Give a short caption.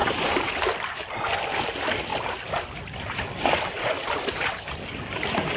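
A small sailboat moving under sail in light wind: water lapping and splashing irregularly against the hull, with wind on the microphone.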